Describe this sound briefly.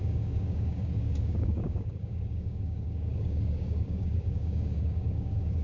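Steady low rumble of a John Deere combine's engine and threshing machinery running while harvesting soybeans, heard inside the cab, with a few faint ticks.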